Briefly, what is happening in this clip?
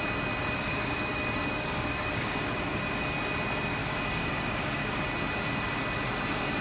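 Helicopter in flight, heard from inside the cabin: a loud, steady engine and rotor drone with several constant high whining tones over it.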